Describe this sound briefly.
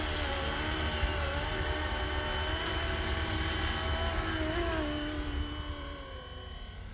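Flying RC helicopter: the motor and two-bladed main rotor whine and whirr with a wavering pitch.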